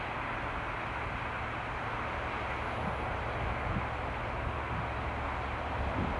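Distant EMD Class 66 diesel locomotive and its container train approaching: a steady, even rumble with a low drone underneath. Wind buffets the microphone near the end.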